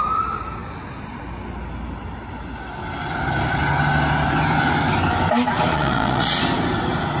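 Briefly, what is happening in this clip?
Emergency vehicle warning sounds in a run of short clips.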